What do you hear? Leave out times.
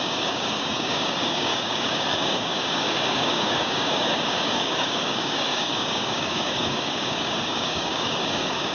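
A waterfall rushing steadily as water pours over a smooth rock slab into a pool.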